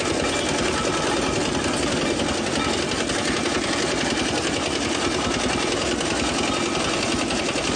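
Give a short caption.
Motor-driven sugarcane juice crusher running steadily, its gear train and steel rollers droning as cane stalks and ice are crushed between them.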